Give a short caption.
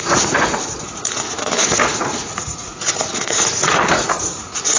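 Pages of a large hardcover book being turned by hand: paper rustling and crinkling, with a run of short, sharp rustles and ticks as the page is lifted and smoothed flat.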